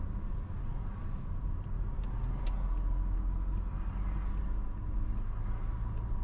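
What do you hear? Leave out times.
A car driving on a paved road: a steady rumble of engine and tyre noise, strongest at the low end.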